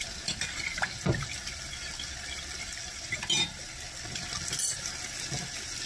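Metal spoon stirring sour cream and water in a glass measuring cup, clinking against the glass in several sharp clicks, the loudest a little after three seconds in. Faint sizzling of pork sautéing in a pan underneath.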